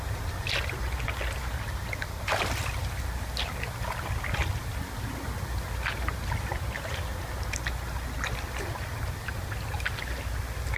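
Canoe being paddled on calm water: soft paddle strokes, water dripping off the blade and small clicks on the hull, with a fuller splash about two seconds in, over a low steady rumble.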